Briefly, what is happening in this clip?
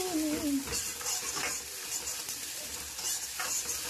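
Onion, garlic and spice masala sizzling as it is fried and stirred in a pan.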